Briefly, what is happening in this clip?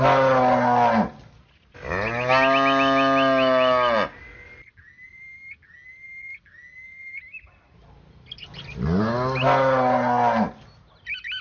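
Cows mooing, four long moos that rise and fall in pitch.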